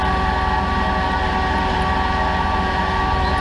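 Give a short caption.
Kubota L3901 compact tractor's three-cylinder diesel engine running steadily under load while pulling a disc harrow through the soil, with a steady high whine over the engine.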